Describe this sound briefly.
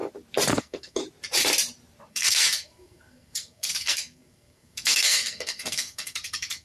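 Two Lego spinning tops clashing: sharp plastic clacks and short rattles at irregular intervals as they strike each other.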